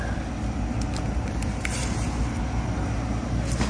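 Steady low background hum, with a few faint clicks of handling.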